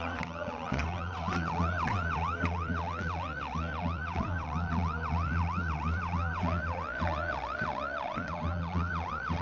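A vehicle siren in a fast yelp, its pitch rising again and again two to three times a second, then winding down in a falling tone near the end.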